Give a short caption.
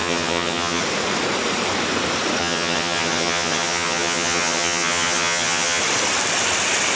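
Shallow rocky river running over boulders in small rapids: a steady rush of flowing water.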